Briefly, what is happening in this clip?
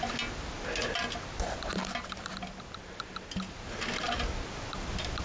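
Dry sagebrush twigs crackling and snapping as hands push in and search under the bush, in scattered clusters of sharp clicks.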